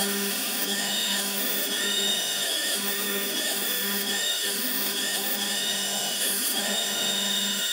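High-speed rotary tool with a bristle polishing brush whining against diecast metal, its pitch rising and falling again and again as it is worked over the casting, over a steady background hum.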